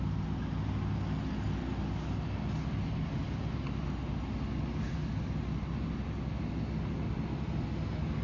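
A steady low engine hum over a constant noise, with no clear change.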